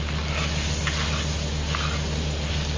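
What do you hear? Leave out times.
Oil sizzling in a metal wok as raw chicken pieces fry, with a metal spatula scraping and clicking against the pan as they are stirred.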